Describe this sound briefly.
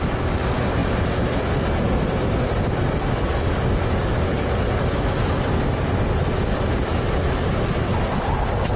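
Sodi RX-8 kart's 270cc four-stroke engine running on track, heard from a helmet-mounted camera with a dense rushing noise.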